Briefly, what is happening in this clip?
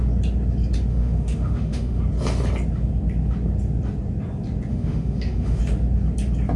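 Eating sounds.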